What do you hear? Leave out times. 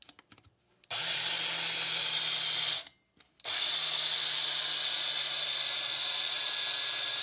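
Electric blade coffee grinder grinding sesame seeds, partly toasted, for tahini.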